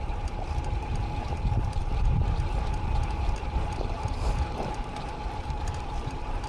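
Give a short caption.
Wind buffeting an action camera's microphone on a moving road bike, over a steady low rumble of tyres on pavement, with a thin steady whine throughout.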